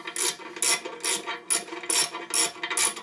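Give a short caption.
Hand socket ratchet clicking as bolts are run down and snugged by hand, not torqued. A few scattered clicks come first.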